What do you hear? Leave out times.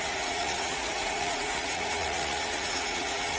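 Simulated truck diesel engine sound from the Servonaut onboard sound module of a 1/14 Tamiya RC tractor truck, played through its small speaker and running steadily as the truck drives slowly.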